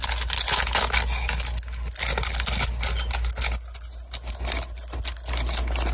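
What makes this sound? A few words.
card pack wrapper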